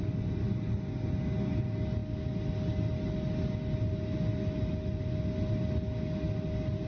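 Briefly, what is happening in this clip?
Airplane engines running at takeoff power: a loud, steady rumble with two held engine tones over it.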